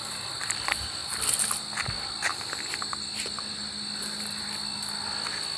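Steady high-pitched insect drone, typical of crickets, with a few faint rustles and steps scattered over it.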